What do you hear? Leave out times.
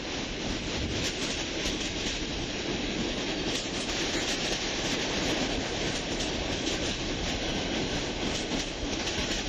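EP07 electric locomotive hauling a passenger train past at close range, its steady hum dropping in pitch as it goes by.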